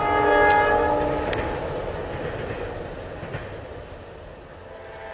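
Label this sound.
train horn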